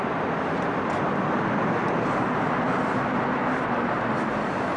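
Steady road traffic noise from the surrounding city streets, an even rumble and hiss with no single engine standing out.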